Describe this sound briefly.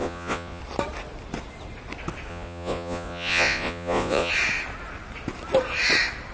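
Badminton rally.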